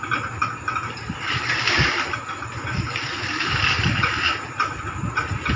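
Baby walker's small plastic wheels rolling and rattling over a tiled floor, with an uneven rumble and light knocks as it moves.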